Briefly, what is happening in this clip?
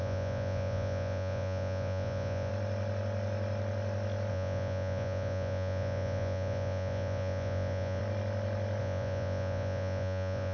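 Omron NE-C28 compressor nebulizer running, its compressor giving a steady, unchanging low hum while it drives the nebulizer cup.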